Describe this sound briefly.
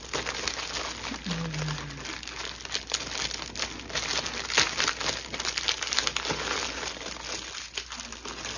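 Plastic mailer bag and plastic wrapping crinkling as a package is cut open with scissors and unpacked.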